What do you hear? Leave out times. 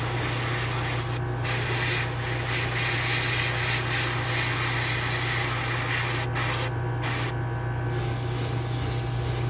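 Airbrush spraying candy paint onto a small diecast truck cab.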